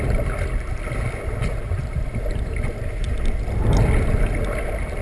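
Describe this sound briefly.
Muffled underwater ambience picked up by a camera held below the surface: a steady low rumble of moving water, with faint scattered ticks and a couple of brief swells.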